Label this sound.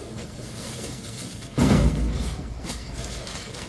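dog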